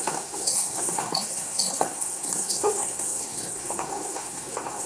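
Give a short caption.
Chopped onions sizzling in hot oil in a frying pan as a wooden spatula stirs them, with irregular scrapes and taps of the spatula against the pan.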